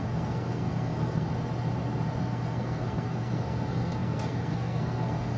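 Laminar flow hood's blower running with a steady low hum. One faint tick about four and a half seconds in.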